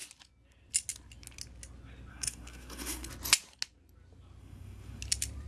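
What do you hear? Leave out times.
Scattered sharp metallic clicks and clinks of pliers and small metal parts while a stuck C-hub is worked off an RC drift car.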